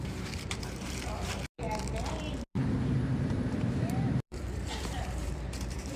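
Supermarket background noise in several short clips spliced together with abrupt cuts: a steady low hum with faint voices, and a louder low rumble in the middle section.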